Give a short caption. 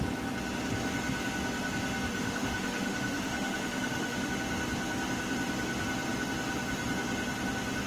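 CNC lathe running steadily, its spindle hum full of steady tones, while the insert takes its first turning cut along a 50 mm bar under power feed.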